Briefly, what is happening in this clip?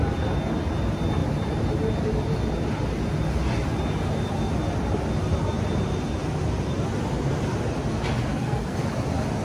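Steady background noise of a busy indoor shopping mall, with indistinct voices under a constant hum.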